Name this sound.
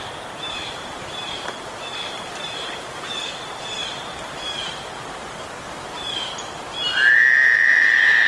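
frog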